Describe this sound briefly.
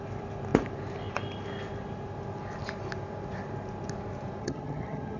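A few light clicks and taps from a plastic seasoning shaker being handled and shaken over a plate.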